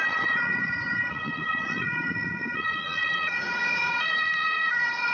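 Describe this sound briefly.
Two-tone siren (German Martinshorn) of a Ford ambulance on an emergency run, alternating between a high and a low tone, over passing road traffic.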